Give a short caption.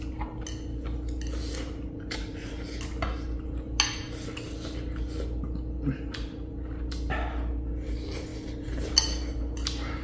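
A person eating hot instant ramen: short noisy slurps and breaths scattered throughout, with occasional clinks of utensils on the dish, over a steady low hum.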